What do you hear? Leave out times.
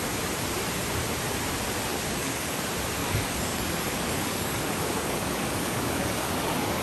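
Amicalola Falls waterfall: a steady, loud rush of falling water that stays even throughout.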